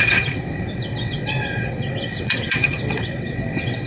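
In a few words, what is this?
shama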